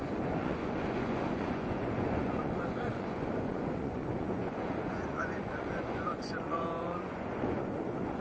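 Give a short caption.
Steady rush of airflow buffeting the camera microphone of a paraglider in flight.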